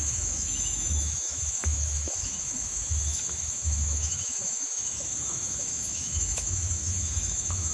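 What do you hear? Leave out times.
Steady, faint, high-pitched chirring of insects, unbroken throughout, with an on-and-off low rumble on the microphone underneath.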